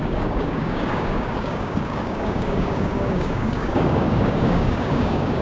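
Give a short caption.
Sea water sloshing and lapping around a sea kayak, with waves washing against the rocks at the foot of a cliff and wind on the microphone.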